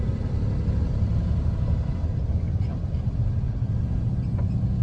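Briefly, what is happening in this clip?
Engine and tyre noise heard from inside a vehicle's cabin while driving on a rain-wet road.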